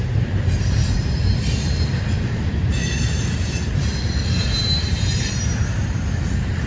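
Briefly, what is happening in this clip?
Norfolk Southern double-stack intermodal train rolling past: a steady low rumble of the railcars, with short high-pitched wheel squeals coming and going throughout.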